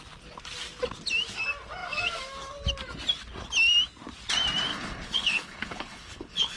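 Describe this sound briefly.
Animal calls.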